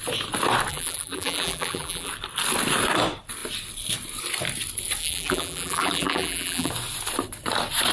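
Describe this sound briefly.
Plastic cling film being pulled from its box and wrapped around a molded pulp tray of grapes.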